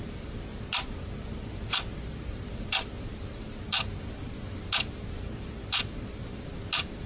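Old observatory clock, once used to keep the national official time, ticking steadily once a second.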